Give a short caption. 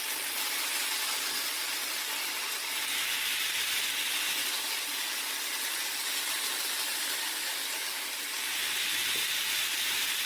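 Broccoli and Worcestershire sauce sizzling in a hot nonstick frying pan.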